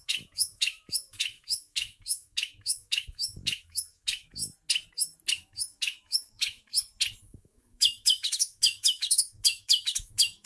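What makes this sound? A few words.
shrike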